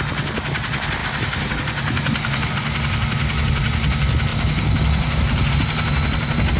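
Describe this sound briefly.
Bell 47 helicopter running on the ground with its rotor turning: a steady piston-engine drone under a rapid low thumping of the blades, swelling louder a few times.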